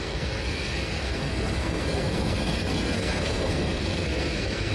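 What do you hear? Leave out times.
Freight train cars rolling past on the rails.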